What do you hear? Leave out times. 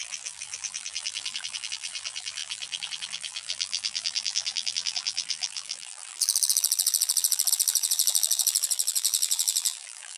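Songbird tutoring recording of cucak jenggot and cililin calls.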